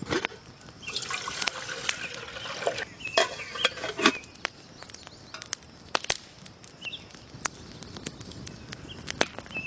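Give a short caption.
Wood campfire crackling and popping in scattered sharp snaps.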